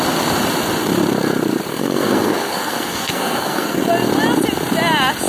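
Steady hiss and scrape of sliding downhill over snow, with wind on the microphone, louder in two stretches; a voice calls out briefly near the end.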